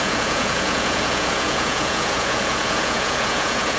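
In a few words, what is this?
diesel engine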